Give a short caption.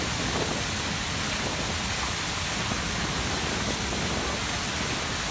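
Grand Cascade fountains, with the Samson fountain's tall jet and the many surrounding jets falling into the basin, making a steady, unbroken rushing splash of water.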